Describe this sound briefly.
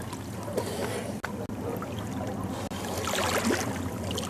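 Water splashing and sloshing close to the microphone as a person swims, pushing an inflatable boat. The splashes come irregularly.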